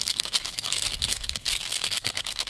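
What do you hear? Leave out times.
Plastic maida (flour) packet crinkling continuously as it is squeezed and shaken to pour flour out, a dense, irregular crackle.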